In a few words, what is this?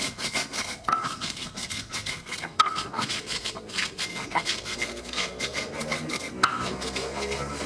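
stone grinder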